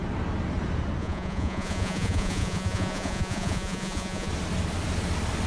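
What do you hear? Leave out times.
Truck assembly-plant noise: a steady low machinery hum.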